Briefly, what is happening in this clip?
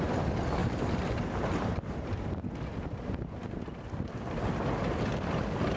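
Wind buffeting the microphone as the camera travels fast down a gravel road.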